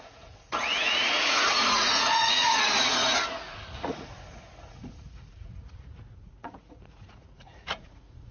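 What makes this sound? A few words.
circular saw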